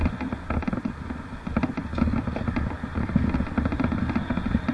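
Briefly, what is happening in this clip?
Low steady rumble with many small irregular clicks and rattles: mountain bike riding noise picked up by an action camera mounted on the rider or bike.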